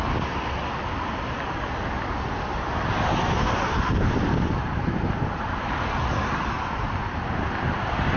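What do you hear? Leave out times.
Steady road traffic noise, cars passing on a multi-lane road, swelling louder a few times as vehicles go by.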